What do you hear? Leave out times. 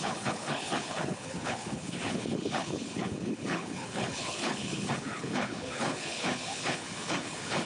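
Steam locomotive 3016 pulling away.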